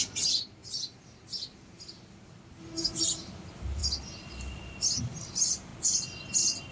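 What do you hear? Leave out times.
Sparrows chirping.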